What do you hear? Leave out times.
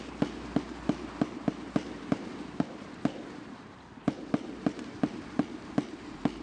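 A 380-shot, 0.8-inch fireworks cake firing red-tipped silver crackling comets in a zipper sequence.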